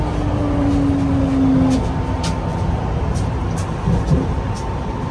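Metro train running, heard from inside a carriage: a steady low rumble with a thin steady whine and a few light clicks partway through.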